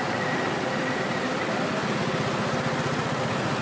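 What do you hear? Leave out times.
A motor running steadily, with a steady whine over the noise.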